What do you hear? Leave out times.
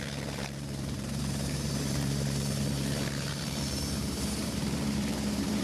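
AS355 F2 Écureuil 2 TwinStar helicopter hovering low, main and tail rotors and twin Allison 250 turboshaft engines running steadily: a continuous low rotor drone with a faint high turbine whine.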